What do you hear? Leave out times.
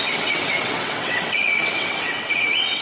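Near quiet.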